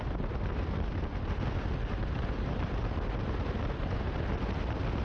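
Moving VW Beetle heard through a microphone mounted low on its side near the front wheel: loud, steady wind buffeting the microphone over the rush of the tyres on the road.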